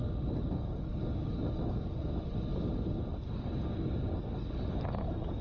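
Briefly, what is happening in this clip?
Steady wind buffeting and road rumble on the microphone of a handlebar-mounted GoPro Hero 8 on a moving bicycle.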